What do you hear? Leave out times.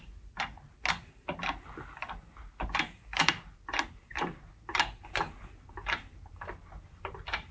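Hydraulic shop press working as its ram loads a welded steel test plate for a bend-to-break test.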